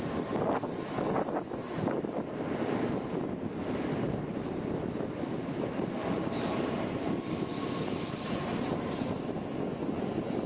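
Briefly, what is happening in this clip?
N700 series Shinkansen train pulling out of the platform and gathering speed past the listener.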